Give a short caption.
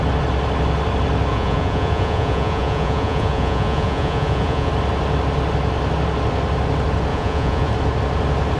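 Heavy emergency-vehicle diesel engines idling steadily.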